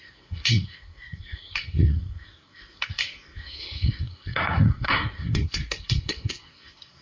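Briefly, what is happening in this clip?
Flour being sifted through a stainless steel sieve over a plastic bowl.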